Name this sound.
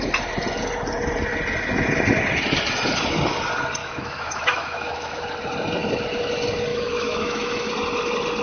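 bus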